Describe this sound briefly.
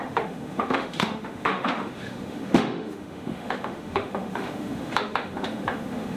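Chiropractic drop table being set: a run of irregular metallic clicks and clunks from the table's levers and drop mechanism as the drop sections are cocked.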